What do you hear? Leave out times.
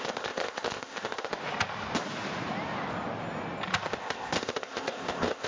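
Fireworks display: aerial shells bursting in quick succession, a dense run of bangs and crackles with no break.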